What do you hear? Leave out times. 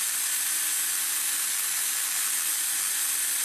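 Die grinder running with a small burr, cutting aluminum as it shapes the exhaust valve guide boss of a ProComp 190cc small-block Chevy head. It makes a steady high hiss with a thin whine that wavers a little.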